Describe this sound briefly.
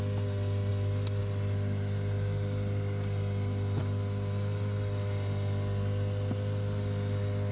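A boat's outboard motor running steadily at an even pitch, with a few light clicks on top.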